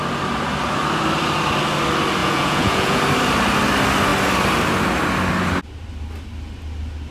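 Street traffic noise as a red Routemaster double-decker bus's engine approaches and passes close by, loudest around the middle. About five and a half seconds in it cuts off suddenly to a quieter low, pulsing engine rumble heard from the upper deck of a double-decker bus.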